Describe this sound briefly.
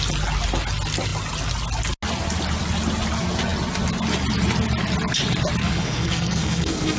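Running water pouring and trickling steadily.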